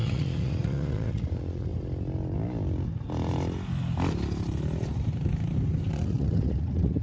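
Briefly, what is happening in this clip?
Dirt bike engine revving, its pitch rising and falling as it rides close by, over a steady low engine drone.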